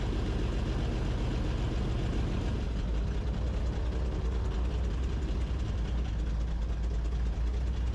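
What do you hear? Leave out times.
Airboat engine and propeller running steadily under way, a loud constant drone.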